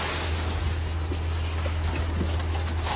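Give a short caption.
Concrete being pumped through a boom hose into a block wall form: a steady rushing noise.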